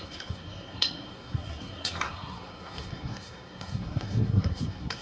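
Scattered sharp clinks of stainless steel plates and bowls being handled and set down, one ringing briefly, with low handling noise in between.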